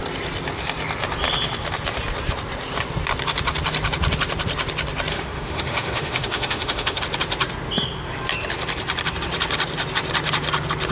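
Two wooden sticks rubbed hard against each other by hand to make fire by friction: a fast, steady back-and-forth scraping of wood on wood.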